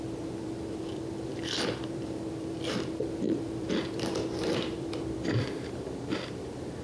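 A person chewing a mouthful of crunchy baked snack fries with the mouth closed. Irregular crunches start about two seconds in, the loudest a little before the end.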